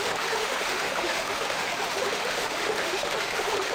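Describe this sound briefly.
Steady flowing-water sound like a running stream, even and unbroken, serving as the masking bed of a subliminal audio track.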